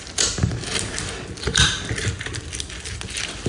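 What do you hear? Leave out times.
Clear slime loaded with foam beads and glitter being squeezed, kneaded and stretched by hand, giving a dense run of irregular sticky crackles and pops.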